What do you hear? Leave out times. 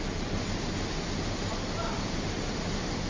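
Lässer MD5 schiffli embroidery machine running at about 400 rpm.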